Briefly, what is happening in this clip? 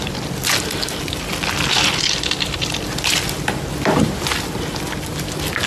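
Hands squeezing and kneading salted shredded wild garlic and cabbage to wring the water out: faint, irregular wet squelching and crinkling, with a few sharper clicks.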